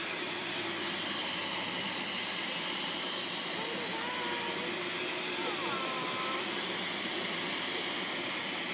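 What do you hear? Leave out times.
Steam locomotive hissing steadily as it vents steam from low at its cylinders, with a low hum underneath.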